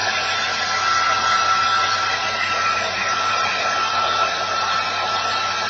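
Vidal Sassoon handheld hair dryer running steadily: a continuous rush of blown air with a thin, steady motor whine.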